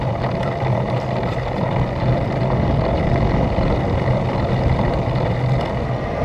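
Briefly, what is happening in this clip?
Wind and road noise picked up by a camera on a road bike being ridden along a tarmac lane.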